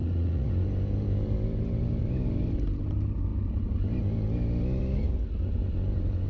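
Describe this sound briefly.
Adventure motorcycle engine running under way off-road, its revs rising and falling with throttle and gear changes.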